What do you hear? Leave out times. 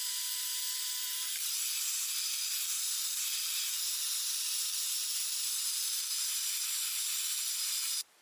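Handheld electric heat gun running: a steady rushing hiss of blown air with a faint motor whine.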